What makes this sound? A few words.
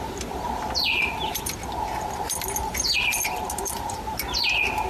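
bird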